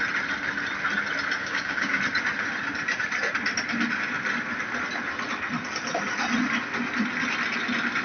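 Battery-powered Plarail toy train running on plastic track, a steady faint motor whine with the light rattle and ticking of its wheels and the string of small wagons it pulls.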